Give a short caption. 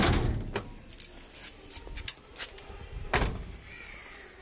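Car door being unlocked and opened, with keys jangling and a string of clicks and knocks. Two heavy thuds stand out.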